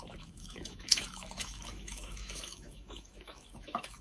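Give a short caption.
Close-up eating sounds of people chewing and biting into chicken curry and rice eaten by hand: wet mouth smacks and many short sharp clicks.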